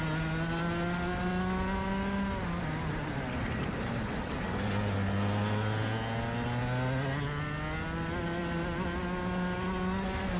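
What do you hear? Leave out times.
Rotax Max 125cc single-cylinder two-stroke kart engine under full throttle: the revs climb steadily down each straight.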